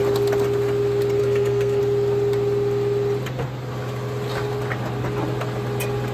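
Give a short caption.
A car crusher's hydraulic press runs with a steady drone and a whine that comes and goes as its top platen slowly presses down on stacked cars.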